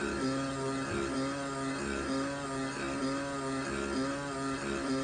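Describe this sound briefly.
Electric motor of a Signal-Stat Model 381 rotating beacon running, a steady hum that pulses in a regular rhythm as the reflector turns.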